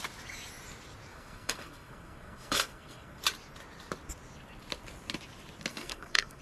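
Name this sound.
teapot and jar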